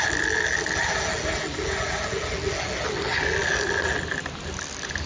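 A fishing reel being wound in two short spells, giving a faint mechanical whir as line is taken in on a hooked sturgeon.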